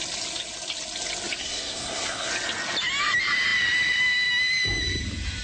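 Shower spray hissing steadily. About two and a half seconds in, a high held tone with overtones cuts in over it, and a low rumble enters near the end.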